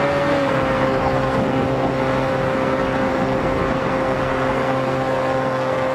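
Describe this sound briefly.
Scratch-built R/C airplane's motor and propeller heard from onboard, a steady droning whine at full power.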